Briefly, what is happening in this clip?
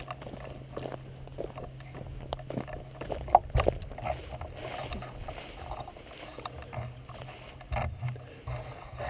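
Handling noise from a shotgun-mounted camera as it is carried, with footsteps over dry, cracked mud.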